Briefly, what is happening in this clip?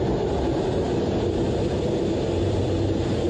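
Steady roar of jet aircraft noise during flight.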